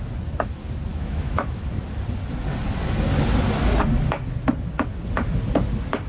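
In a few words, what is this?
cleaver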